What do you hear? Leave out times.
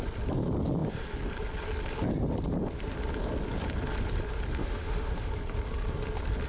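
Wind buffeting the microphone as a gravel bike rolls along a dirt road, with the tyres crunching over loose gravel and a few low thumps from bumps.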